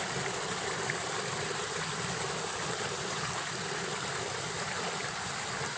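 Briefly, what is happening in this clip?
Shallow stream running over rocks: a steady rush of flowing water.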